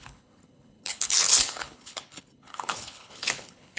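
Hands handling a small hard-plastic solar panel, with light clicks and knocks of its case and rasping scrapes, the loudest about a second in.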